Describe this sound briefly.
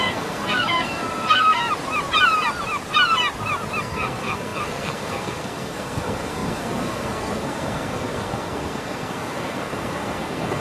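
Steady wash of small waves with some wind.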